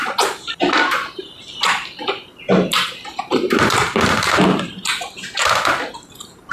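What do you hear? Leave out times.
A person eating rice and curry by hand.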